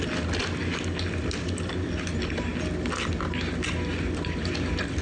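Chewing a mouthful of cheesy beef nachos, with scattered soft crunches of tortilla and Doritos chips, over a low steady hum.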